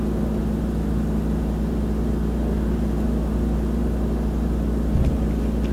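Steady low hum with faint hiss, with a single faint tick near the end.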